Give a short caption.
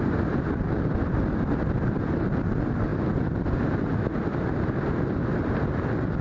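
Steady wind rush and tyre-on-asphalt road noise of a car cruising along a highway, picked up by a camera mounted outside on the hood.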